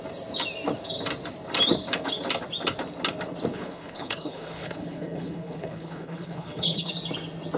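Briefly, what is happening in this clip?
Sharp plastic clicks and knocks from a car's front wing and bumper panel being handled and pushed into place by hand.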